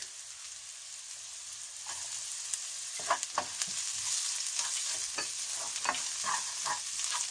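Chopped onion, ginger and garlic sizzling in hot oil in a nonstick wok; the sizzle grows louder about two seconds in. A silicone spatula stirs and scrapes them in short strokes through the second half.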